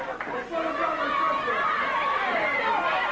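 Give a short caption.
Studio wrestling audience talking and shouting over one another, a steady babble of many voices with no single voice standing out.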